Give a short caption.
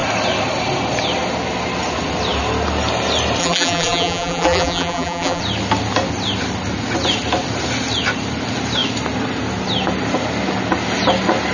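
A few light clicks and taps of a flat spatula against a non-stick tawa as an uncooked stuffed paratha is laid in and settled.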